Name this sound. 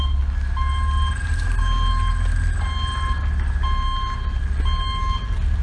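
reversing alarm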